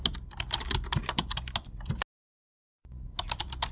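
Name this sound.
keyboard typing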